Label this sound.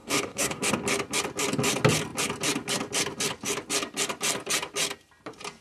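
ratchet wrench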